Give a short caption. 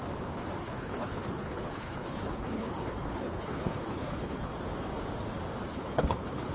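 Steady rushing noise of the fast-flowing Orinoco River's water over rocks.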